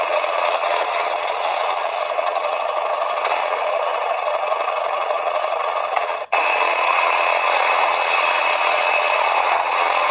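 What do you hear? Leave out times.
Quad bike on the move, heard from an onboard camera: steady rattling and clattering mechanical noise with little low end.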